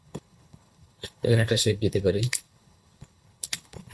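A man's voice speaks briefly about one and a half seconds in. Near the end come two quick, sharp clicks in close succession from the computer being worked.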